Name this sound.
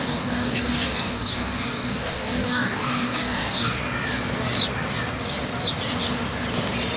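bird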